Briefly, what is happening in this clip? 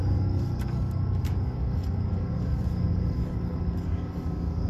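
Road and engine noise inside a moving vehicle at highway speed.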